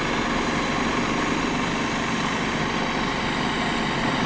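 Diesel engine of a Mercedes-Benz Unimog expedition truck idling steadily, a low even rumble.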